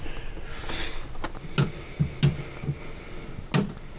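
Three sharp clicks, at about two seconds, half a second later, and near the end: rocker switches on a 12 V command-center switch panel being flipped.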